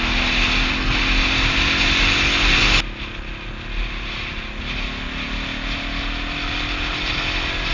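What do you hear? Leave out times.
Dual-sport motorcycle engine running on the road under heavy wind rush.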